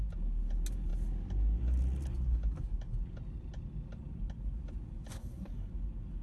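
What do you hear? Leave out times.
Car interior noise while driving: a steady low engine and tyre rumble with faint light ticks.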